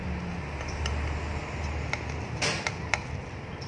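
Metal cake server clicking faintly against a glass baking dish as a slice of baked pizza is lifted out, with a brief scrape about two and a half seconds in, over a low steady hum.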